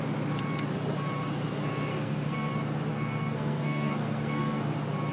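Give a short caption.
An electric RC aerobatic plane's motor and Xoar 13x7 propeller buzz, coming and going in pitch and loudness as the plane flies about, over a steady low engine hum.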